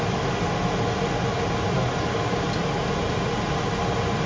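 Steady low mechanical hum with a hiss, unchanging throughout.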